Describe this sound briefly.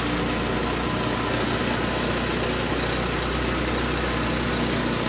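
The gas engine of a Woodland Mills HM122 portable bandsaw mill runs steadily at idle.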